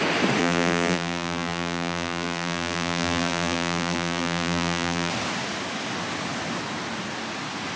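Steady outdoor rushing noise, an even wind-like hiss with no distinct events. It drops slightly in level about a second in.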